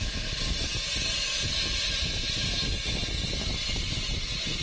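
Compressed air hissing steadily in a phone-repair bubble-remover (autoclave) chamber, starting abruptly, over a low rumble; the chamber is under pressure to squeeze air bubbles out of the OCA layer on the screen.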